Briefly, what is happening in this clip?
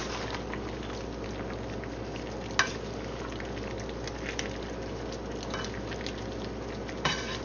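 A stir fry of vegetables, pasta and sausage sizzling steadily in a wok as it is stirred with a spatula.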